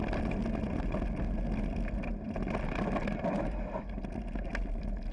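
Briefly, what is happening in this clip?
Mountain bike riding along a gravel forest trail, heard from a camera carried on the bike or rider: steady wind rumble on the microphone, tyres crunching on gravel, and the bike rattling and clicking over bumps.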